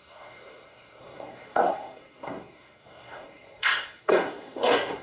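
Potato chunks tipped from a glass bowl into an air fryer basket, then a utensil clattering and knocking against the basket as they are stirred, with three loud sharp knocks near the end.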